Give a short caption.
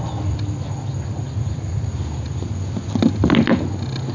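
Handling noise from a hand holding and turning a stone against a low steady background noise: a few faint knocks.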